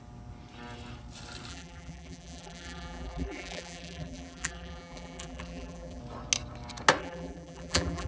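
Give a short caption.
Hand-handling noise of a round 45/5 dual run capacitor and its metal mounting bracket being worked into place in an air-conditioner condenser.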